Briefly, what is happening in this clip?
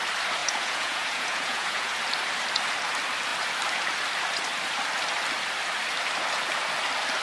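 Light rain falling, a steady even hiss with scattered sharp ticks of individual drops.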